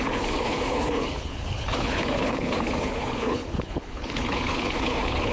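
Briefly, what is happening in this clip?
Mountain bike riding fast down a dirt trail.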